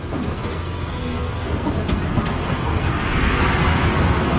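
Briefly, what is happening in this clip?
Volvo excavator's diesel engine running under steady load, a deep even rumble.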